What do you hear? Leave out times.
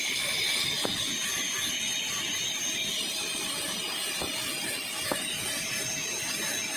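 High-speed dental handpiece whining steadily as its bur grinds down the buccal cusps of a plastic practice molar, cutting dry for a full metal crown's occlusal reduction.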